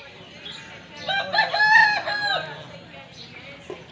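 A rooster crowing once, a cock-a-doodle-doo of a few short rising notes, a long held note and a falling last note, starting about one and a half seconds in.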